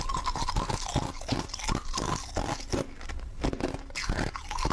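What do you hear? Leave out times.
Hard ice being bitten and chewed close to the mouth.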